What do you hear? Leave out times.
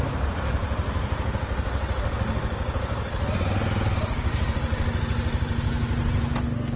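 Motorcycle engine running at low speed with a steady, rapid beat.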